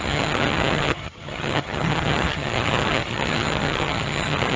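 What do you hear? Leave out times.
Continuous crunching and rustling of footsteps on the crushed-rock ballast of a railway track, irregular rather than an even stride, with handling noise from the handheld camera.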